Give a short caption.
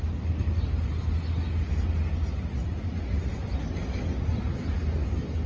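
A train running past on the line, a steady low-pitched noise that holds through the whole stretch.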